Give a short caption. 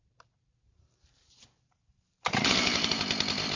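New Stihl MS391 two-stroke chainsaw: a few handling knocks in near quiet.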